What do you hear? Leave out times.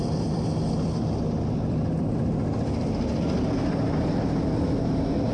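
Gleaner combine harvesting soybeans, its engine and harvesting machinery running loud and steady as it drives close past.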